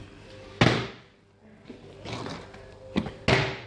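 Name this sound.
plastic bottle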